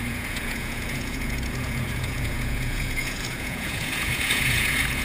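A 57-foot Bertram sportfishing boat's engines running at a steady low hum, with water rushing and splashing along the hull; the splashing gets louder about four to five seconds in.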